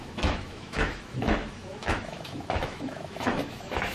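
A series of soft knocks and bumps, about one every half second, over a faint background.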